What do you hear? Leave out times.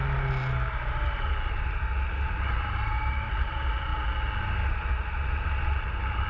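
Motorcycle engine running on the road.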